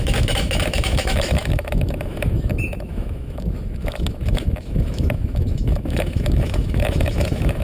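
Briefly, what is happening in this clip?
Downhill mountain bike ridden fast over a dirt trail: heavy wind rumble on the camera microphone.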